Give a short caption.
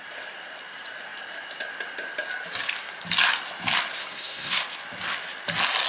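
Light clicks and taps as thick, wet settled starch is scraped out of a glass measuring cup into a glass bowl.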